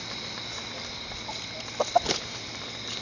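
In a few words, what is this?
chicken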